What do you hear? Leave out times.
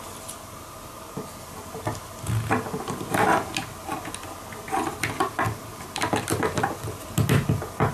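K'nex plastic connectors and rods clicking and snapping together as they are fitted by hand: faint, irregular clicks.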